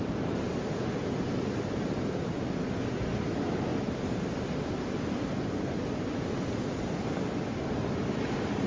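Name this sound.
rushing noise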